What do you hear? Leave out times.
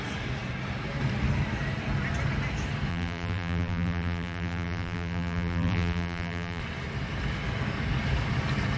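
Steady engine and road noise heard from inside a car's cabin while driving in traffic, with a faint murmur of indistinct voices.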